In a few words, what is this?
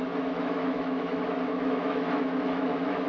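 music drone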